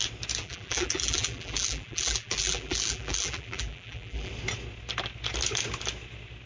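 Bursts of metallic clicking from hand work on a Carter Thermoquad carburetor's small parts and tools, coming in quick irregular strokes of about two to three a second and stopping about six seconds in.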